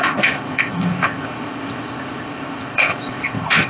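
Light metallic clicks and knocks of the Y-carriage plate and its linear bearings being handled and set onto the Y-axis smooth rods: a quick cluster at the start, then two sharper clicks about two and a half seconds in and near the end.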